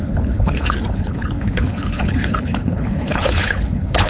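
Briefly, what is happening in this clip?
Shallow muddy water splashing and sloshing in irregular bursts as catfish are grabbed by hand, over a steady low rumble.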